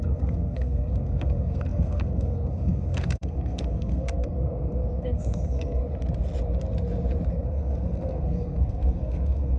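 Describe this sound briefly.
Steady low rumble of a moving train heard from inside the carriage, with a constant hum over it and a few faint clicks.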